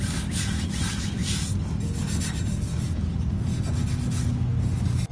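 A bristle brush scrubbing a wet, cleaner-soaked car exhaust tip in quick back-and-forth strokes. After a short break near the end, a cloth rubs over the tip.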